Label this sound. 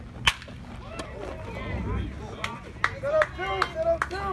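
baseball bat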